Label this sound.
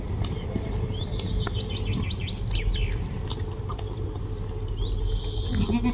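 lamb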